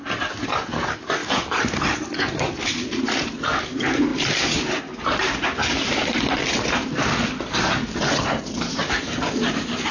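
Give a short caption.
Two Patterdale terriers panting hard as they chase each other, their claws clicking and scrabbling on stone paving slabs.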